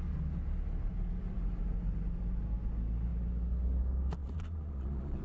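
Steady low rumble of a vehicle driving slowly, engine and road noise heard from inside the cab, easing a little about two-thirds through. A few sharp clicks or rattles come near the end.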